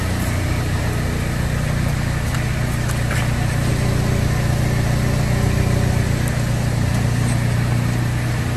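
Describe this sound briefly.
2014 Buick Encore's 1.4-litre turbocharged four-cylinder engine idling steadily.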